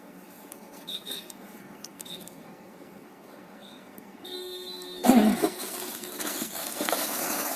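Chiffon saree fabric rustling loudly close to the microphone as the sarees are handled, starting a little past halfway after a quiet stretch with a few faint ticks; a brief high-pitched tone sounds just before the rustling begins.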